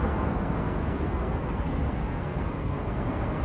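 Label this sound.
road traffic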